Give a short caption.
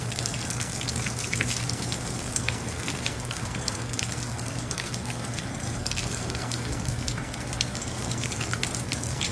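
Moderate rain falling steadily, with many close drops striking separately, over a constant low hum.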